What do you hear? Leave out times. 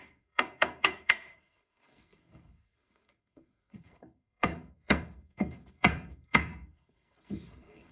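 Cordless drill-driver drilling pilot holes in wooden bars.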